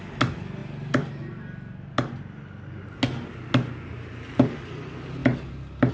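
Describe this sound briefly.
Heavy cleaver chopping a country chicken into bone-in pieces on a wooden chopping block.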